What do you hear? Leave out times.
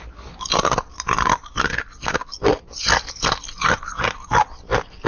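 Close-miked crunching of green-tinted ice chunks being bitten and chewed.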